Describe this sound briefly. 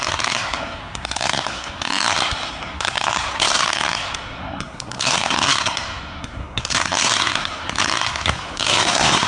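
Fireworks going off one after another in rapid succession.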